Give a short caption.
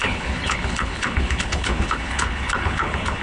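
A knife chopping green chillies on a cutting board set in a steel tray.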